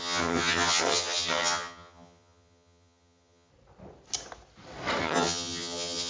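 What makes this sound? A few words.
footsteps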